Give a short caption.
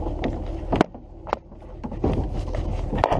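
Handling noise as gear is moved around: scattered sharp clicks and knocks at irregular intervals over a low rumble.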